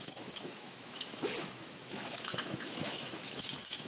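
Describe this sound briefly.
Rhodesian Ridgeback and Jack Russell puppy play-fighting: irregular scuffling and many sharp clicks, with a few brief dog vocal sounds.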